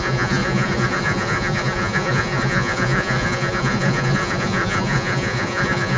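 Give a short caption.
Aquarium pump running with a steady mechanical hum and an even hiss above it.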